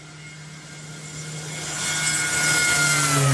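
Small turboprop airplane at full power on its takeoff run, growing louder as it nears. It passes close by near the end, with its engine whine and propeller tone dropping in pitch as it goes past.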